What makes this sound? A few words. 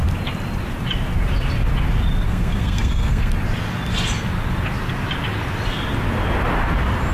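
traffic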